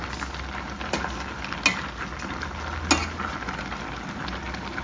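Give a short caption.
Food cooking on a gas stove, a steady sizzle and bubble from a pot of vegetables and a frying pan, broken by about seven sharp clinks of a metal spoon and lid against the stainless steel pot as it is stirred.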